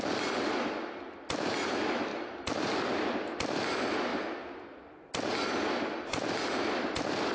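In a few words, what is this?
rifle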